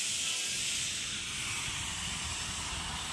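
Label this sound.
hiss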